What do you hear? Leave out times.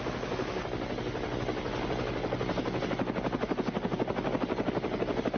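Helicopter flying over, its rotor beating in a fast, even rhythm.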